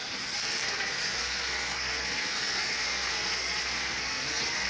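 Twin Honda 90 hp four-stroke outboard motors running steadily under way, a low drone beneath the rush and churn of the prop wash.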